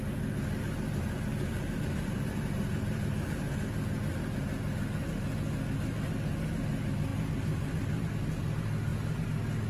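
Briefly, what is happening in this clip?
Ford 400-based 449-cubic-inch stroker V8, fed by a tunnel ram with two Holley Dominator four-barrel carburettors, running loudly and steadily on an engine dyno at a constant speed, without revving up or down.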